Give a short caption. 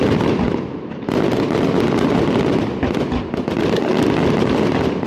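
Fireworks display in a dense, continuous barrage.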